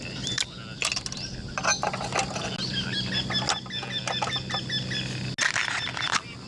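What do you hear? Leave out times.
Light clinks and taps of a small candle lantern being taken apart: its glass chimney and metal cap are set down on a metal camp table and a tealight is dropped into the metal base. The clicks come irregularly, a few close together in bursts.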